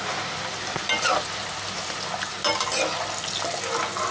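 Potato fries sizzling in hot oil in a metal pot, with sharp metal clinks and scrapes as a slotted spoon and wire skimmer lift them out, the loudest about a second in and near the middle.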